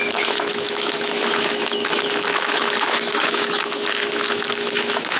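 Crinkling and rustling of a play-sand bag being handled and closed up after pouring, with irregular crackles throughout. A steady low hum runs in the background and stops shortly before the end.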